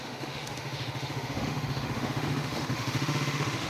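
Small motorcycle engine running steadily as it rides closer, growing gradually louder.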